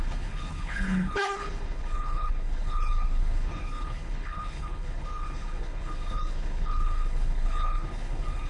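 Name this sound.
reversing alarm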